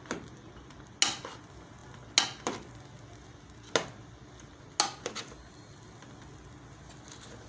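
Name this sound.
spoon and pot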